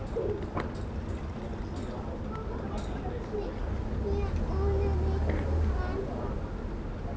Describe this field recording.
rope of a flagstaff rattles in the wind, drone of a motorcycle, bells of the town hall, the city, the country & me: november 9, 2013